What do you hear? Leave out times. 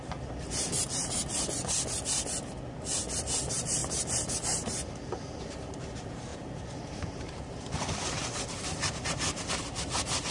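A tissue scrubbed quickly back and forth over a laptop motherboard to clean flux from around the graphics chip, in four bouts of fast hissy strokes.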